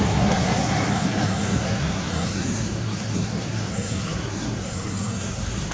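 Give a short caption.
A motor vehicle running nearby: a steady low rumble with road noise that starts loud and fades slowly.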